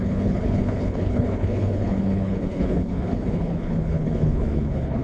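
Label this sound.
car engine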